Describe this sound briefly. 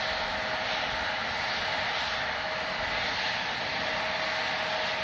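Airliner engines running steadily.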